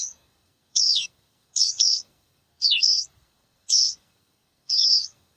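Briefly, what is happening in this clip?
Songbird nestlings begging from the nest.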